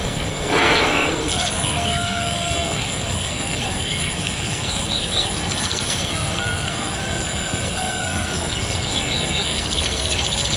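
Countryside ambience: a steady high insect drone with scattered small bird chirps, whistles and trills, and a brief fowl call, like a chicken's squawk, about half a second in.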